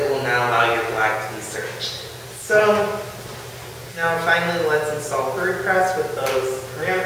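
Speech only: a man talking, with a short pause midway.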